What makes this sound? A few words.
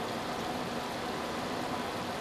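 frying pan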